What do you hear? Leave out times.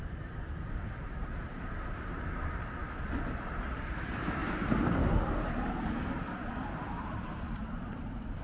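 Street traffic: a steady rumble of passing vehicles.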